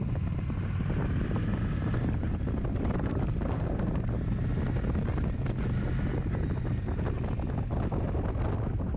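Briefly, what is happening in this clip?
Motorcycle being ridden.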